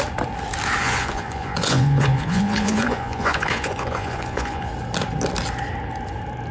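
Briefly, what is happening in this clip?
Scissors and hands working a cardboard doll box and its plastic packaging: scattered sharp snips and clicks.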